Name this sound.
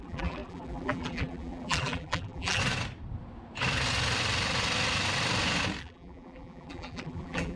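cordless driver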